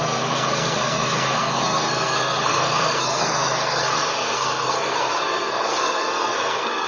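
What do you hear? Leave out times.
Engine of a Neva walk-behind tractor running steadily under load, driving a Zarya rotary mower whose discs cut through tall, dense grass.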